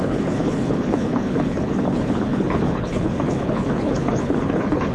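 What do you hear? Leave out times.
Takeuchi TB2150 excavator's diesel engine running steadily under load.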